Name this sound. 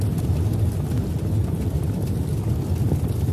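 rumble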